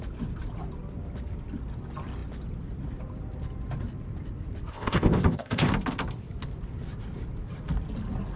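Steady wind and river-water noise on an open boat. About five seconds in comes a loud burst of rustling and knocks as the angler turns and grabs a fishing rod out of its holder on a bite, with a shorter rustle near the end.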